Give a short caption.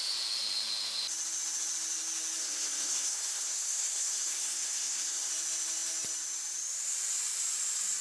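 Angle grinder with a knotted wire cup brush running against the bark edge of an ash slab, a loud steady high whine with the scrape of wire on wood.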